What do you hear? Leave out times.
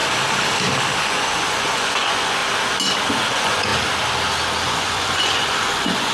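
Oil sizzling steadily in a kadai as moong dal pakodas deep-fry, golden and done, with scattered light metal clicks from a slotted spoon and a wire strainer basket touching the pan.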